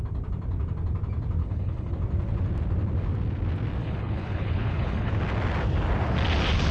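Low, rumbling cinematic sound-design drone that slowly swells, with a rushing hiss joining in about six seconds in.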